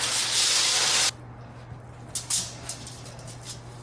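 Aluminum foil being pulled off the roll out of its box, one long rustling pull of about a second and a quarter that stops suddenly. A few faint crinkles and taps follow as the sheet is handled on the counter.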